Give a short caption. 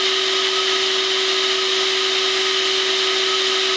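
A vacuum cleaner running loud and steady, a constant whine over rushing air, driving a Lego air engine.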